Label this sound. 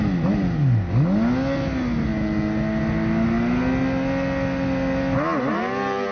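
motorcycle engine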